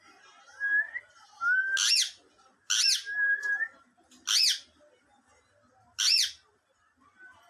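Caged parakeet giving four loud, short screeching calls, each rising and then falling in pitch, one to two seconds apart, with softer held whistles between the first few.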